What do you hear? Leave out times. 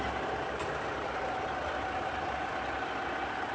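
Heavy diesel semi-truck engine idling steadily, with a constant whine above the engine rumble.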